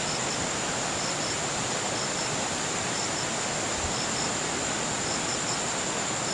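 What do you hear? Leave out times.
Outdoor ambience of insects.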